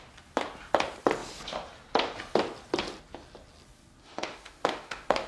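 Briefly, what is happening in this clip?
High-heeled shoes clicking on a hard floor.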